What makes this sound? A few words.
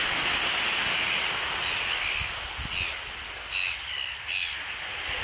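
ocean waves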